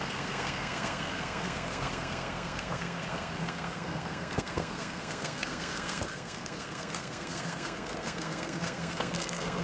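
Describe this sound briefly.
Parked emergency vehicles idling, a steady low engine hum.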